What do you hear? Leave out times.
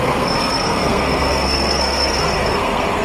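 Locomotive-hauled passenger train running into the station.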